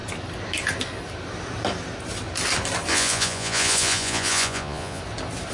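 Small pump-spray bottle of shimmer ink misted in a few short hissing bursts about halfway through, amid clicks of the pump and light knocks of bottles on the tabletop, the sharpest knock coming near the end.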